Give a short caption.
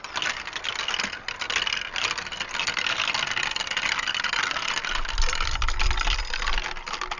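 Glass marbles rolling along a plastic marble-run track in running water, clicking against each other and the plastic in a dense, irregular patter over a steady trickle of water.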